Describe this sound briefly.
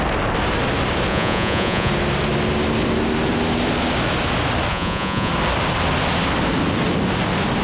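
Aprilia RS660 parallel-twin engine pulling at speed, its pitch climbing several times as it revs up, under a steady heavy rush of wind on the bike-mounted microphone.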